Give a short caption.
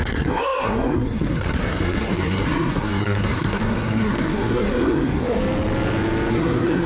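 2018 Yamaha R1's crossplane inline-four running hard at high speed, its pitch climbing as it pulls through the revs, under heavy wind rush.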